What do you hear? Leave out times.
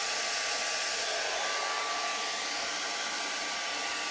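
Hand-held hair dryer switched on, blowing steadily with a motor whine over a rushing airflow, used to blow poured paint across a canvas.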